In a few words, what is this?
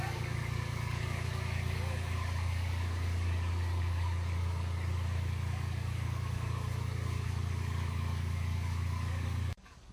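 car engine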